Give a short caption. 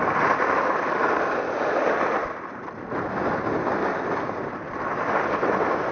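Wind rushing over a helmet-mounted camera's microphone while skiing fast downhill, mixed with the hiss of skis on groomed snow.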